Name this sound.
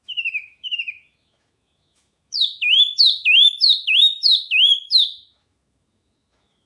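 songbird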